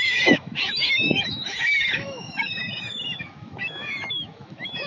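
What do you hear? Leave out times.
A flock of gulls calling all at once, many overlapping high squawks and cries, as the birds crowd in to be fed.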